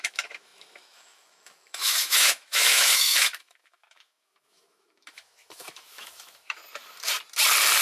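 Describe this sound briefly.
Small metal clicks and rattles of parts being handled.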